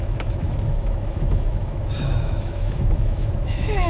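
Car cabin noise: the low, steady rumble of a car driving, heard from inside. Near the end comes a short falling squeal-like tone.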